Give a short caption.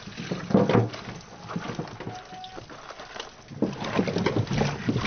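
Tap water running into a stainless steel sink over raw chicken feet while rubber-gloved hands rub and churn them, with splashing and squelching as the blood is rinsed out.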